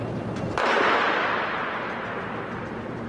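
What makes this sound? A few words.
starting gun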